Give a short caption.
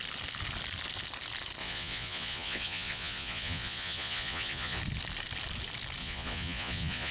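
Whole fish frying in vegetable oil in a metal wok: a steady, dense sizzle and crackle of hot oil as a spatula turns the fish.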